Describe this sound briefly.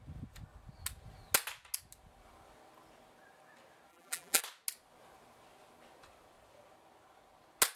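Glock 17 CO2 .177 pellet pistol firing a string of sharp pops, loosed in clusters of two or three shots with pauses between.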